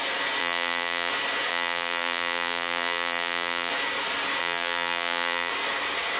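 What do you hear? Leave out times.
Hand-held hair dryer running steadily: an even rushing blow with a thin, constant whine, drying fresh airbrushed paint on a fishing lure.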